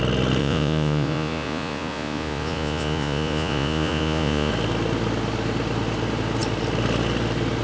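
Steady mechanical hum of shop machinery, with a few faint clicks of a hand tool on the screws of a 7.3 Power Stroke injector's top plate.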